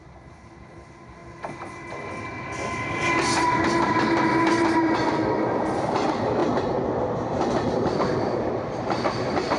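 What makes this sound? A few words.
freight train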